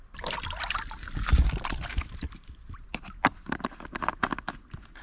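Water gurgling and sloshing as the soft plastic pouch of a squeeze water filter is dipped and filled in a shallow creek, then a run of sharp clicks and crinkles as the pouch and filter are handled.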